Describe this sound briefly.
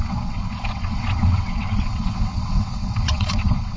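A 29er mountain bike pushing through tall grass and weeds, heard from a camera mounted on the bike: a steady low rumble, with grass stalks swishing and clicking against the bike and camera.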